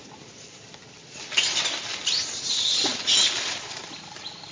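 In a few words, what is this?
rustling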